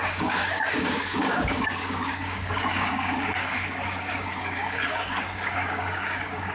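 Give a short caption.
Borewell drilling rig running, its engine and air compressor droning steadily while compressed air blows water and slurry out of the borehole in a rushing, gushing spray.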